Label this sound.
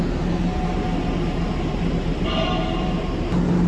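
ferry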